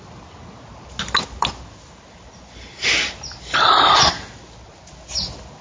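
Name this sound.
bird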